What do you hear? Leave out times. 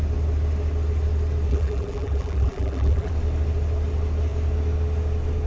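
Steady low drone of a semi-truck's engine and road noise heard inside the cab while driving on the highway.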